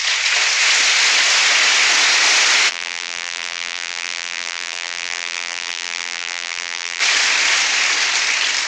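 Audience applauding, swelling quickly at the start, holding steady and dying away near the end.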